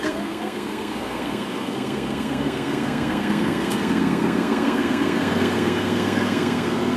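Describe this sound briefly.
Scania N230UD double-decker bus's five-cylinder diesel engine and drivetrain heard from inside the passenger saloon while under way, with a low rumble and a whining note that rises and falls several times.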